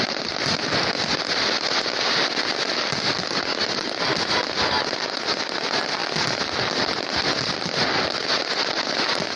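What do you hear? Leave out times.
Aerial fireworks display: a dense, unbroken barrage of shell bursts and crackling, many going off at once, with no pause throughout.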